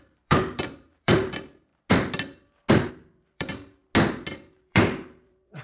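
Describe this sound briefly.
Hammer blows on a steel angle-iron clip welded to a pipe held in a vise.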